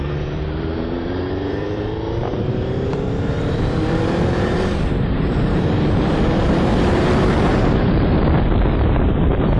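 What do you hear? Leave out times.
Suzuki Hayabusa's inline-four engine pulling hard, its pitch rising in several sweeps through the gears.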